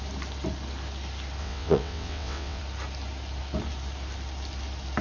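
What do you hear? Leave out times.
Breaded bread pockets deep-frying in hot oil in a pan: a steady sizzling hiss, with a few sharp clicks along the way.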